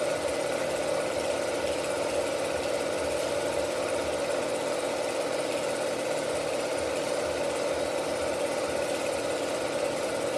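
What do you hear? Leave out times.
A 16mm film projector running with a steady mechanical whir, unchanging throughout.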